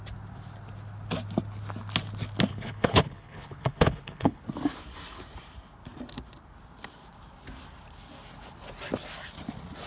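Knocks and footsteps on a wooden porch deck, then a knife slicing through packing tape on a cardboard box and the cardboard flaps being pulled open. A low steady hum stops about three seconds in.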